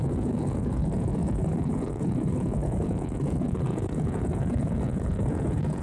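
Boeing 737 jet engines at full takeoff thrust during the takeoff roll, a loud steady roar heard from inside the cabin.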